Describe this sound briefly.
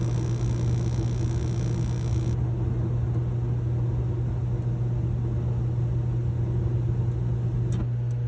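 Mr. Heater Big Maxx MHU50 gas unit heater running, with a steady low hum from its combustion blower while the burners are lit.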